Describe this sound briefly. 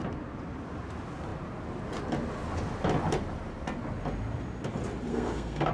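Handling noise of a scroll compressor's steel shell being tipped and shifted on a steel surface, with scrapes and a few sharp knocks.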